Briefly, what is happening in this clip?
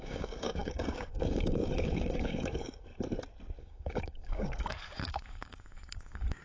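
Water splashing and sloshing in irregular bursts.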